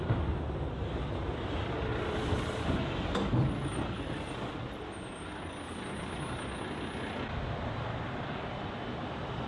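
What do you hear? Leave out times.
Heavy Tatra off-road trucks' diesel engines running as they drive over a rough dirt track, a continuous deep engine rumble with tyre and chassis noise.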